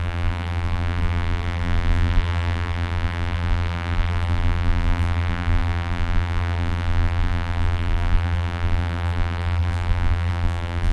river Traun railway bridge, Linz - under bridge ambience
05:23 river Traun railway bridge, Linz
Oberösterreich, Österreich, 10 September 2020